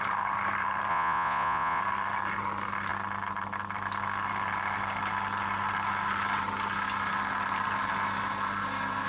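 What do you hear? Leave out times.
Märklin H0 model locomotive running on metal M-track, its electric motor and wheels giving a whirring rattle.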